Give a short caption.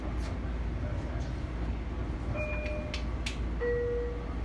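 Steady rumble of a moving LIRR commuter train heard from inside the car.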